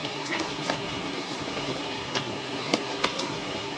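Light clicks and rattles of speaker wire and plastic dash trim being handled as the wire is fed through, over a steady background hiss.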